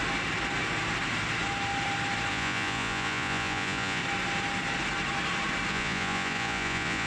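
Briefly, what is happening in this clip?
Steady industrial machinery running: a constant rushing noise with a few steady whining tones and a low hum.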